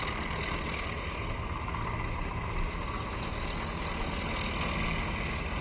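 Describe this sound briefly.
GM V8 diesel engine of a 1982 GMC feed truck idling steadily while still cold.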